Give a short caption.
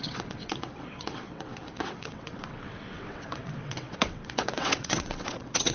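Irregular small clicks and taps from a plastic knife being pushed down through a frosted cake.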